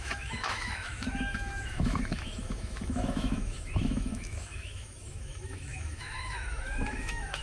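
Domestic fowl calling a few times in short, arching cries. Under them are soft sounds of dough being worked by hand in a bowl, with a few sharp knocks.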